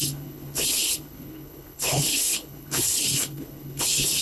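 About five short, faint puffs of breath hissing at a small carburettor's fuel inlet with a mouth pressed to it. This tests whether the freshly refitted float needle seals off the flow.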